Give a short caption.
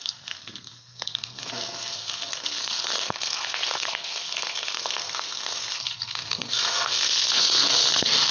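Green chillies frying in hot oil in an iron kadai.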